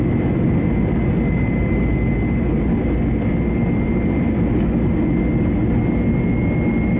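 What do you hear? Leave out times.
Airbus A321's CFM56-5B turbofan engines heard from inside the cabin on approach: a steady heavy rumble with a thin high fan whine.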